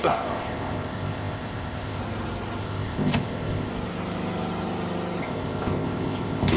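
Hydraulic shisha cube charcoal briquette press running: the steady hum of its hydraulic power unit, with a lower steady tone joining about halfway through and several sharp metal clanks from the press and pusher, two near the start and more near the end.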